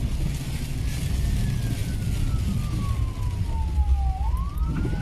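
Steady low rumble of a car driving on a wet road, heard inside the cabin, with an emergency vehicle siren wailing: from about one and a half seconds in its pitch falls slowly, then rises again near the end.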